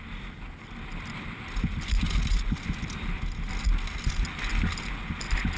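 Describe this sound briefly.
Specialized Big Hit downhill mountain bike bumping fast over a rocky trail, heard from a helmet camera: irregular low thumps and rattles of the frame and suspension over rocks, in clusters, over a steady rush of wind.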